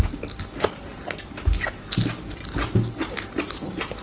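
Close-up eating sounds of a mukbang: people biting and chewing food, with scattered short clicks and a few soft low thumps.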